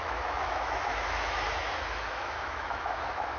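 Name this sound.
traffic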